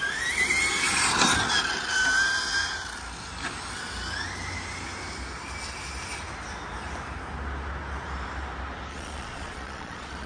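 Radio-controlled racing car going by at speed: a high whine climbs in pitch as it accelerates, is loudest and drops in pitch as it passes about a second in, then climbs again more faintly about four seconds in as it speeds away.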